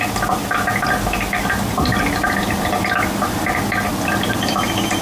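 Filtered water trickling from the small outlet hole of a Brita filter cartridge into the water in the pitcher below: a faint, irregular run of small drips and plinks, several a second. The water runs out slowly through the cartridge, the slow stage of filtering that takes a few minutes to finish.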